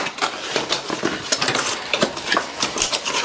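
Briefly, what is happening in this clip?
Cardboard box and paper inserts being handled and opened.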